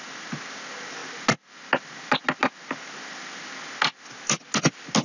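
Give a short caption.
Computer keyboard typing.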